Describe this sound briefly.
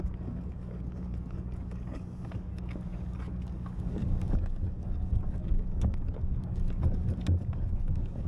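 A steady low mechanical hum, with scattered short knocks and handling clatter over it.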